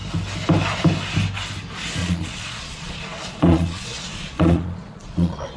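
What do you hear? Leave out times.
Hands mixing and kneading sfenj dough of flour and warm water in a bowl: rubbing and squishing with about seven dull thumps at irregular intervals.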